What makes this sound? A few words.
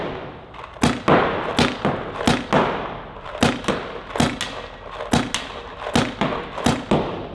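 paintball marker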